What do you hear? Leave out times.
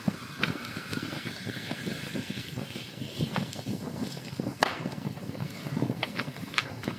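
Soda water poured from a plastic bottle over ice into a tall glass of whisky, the pitch of the pour rising as the glass fills, with the carbonation fizzing and the ice crackling.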